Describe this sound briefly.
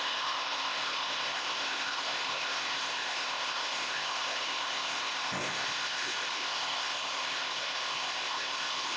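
Steady hiss of compressed shop air flowing through a rod-bearing clearance tester fitted to an engine cylinder, with three brief clicks spread through it.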